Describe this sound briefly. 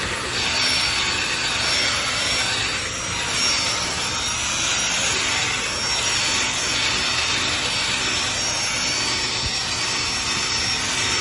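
Cordless drill spinning a round scrub brush against a chair's fabric upholstery: the drill motor running steadily while the bristles scrub over the fabric.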